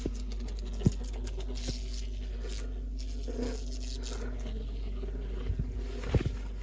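Scattered light scraping, crackling and tapping, like material being picked at or handled, over a steady low hum. There is one sharper knock about a second in, and a few more knocks near the end.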